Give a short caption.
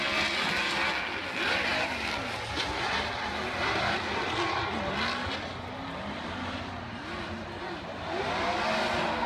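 Two drift cars sliding in tandem, their engines revving hard and swinging up and down in pitch over and over, with a constant hiss of tyre squeal.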